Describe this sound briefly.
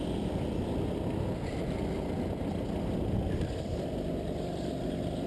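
Racing go-kart's small engine running at speed under the driver, its pitch falling as he lifts for the corners and climbing again on the throttle out of them, over a constant low rumble.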